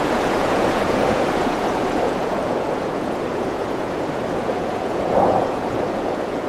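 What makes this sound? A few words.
power tool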